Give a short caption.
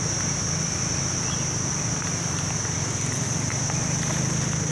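Steady, high-pitched insect chorus, one unbroken shrill tone with no pauses, with a few faint small clicks over it.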